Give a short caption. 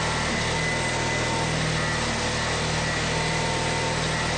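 Honda 4514 lawn tractor's liquid-cooled twin-cylinder engine idling steadily, warming up after a cold start.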